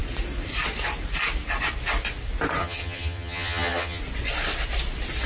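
A terry cloth towel rubbing and scuffing over the plastic lower frame of a Springfield XD9 Tactical pistol as it is wiped clean. The faint, irregular brushing strokes are loudest about a second and a half and nearly three seconds in.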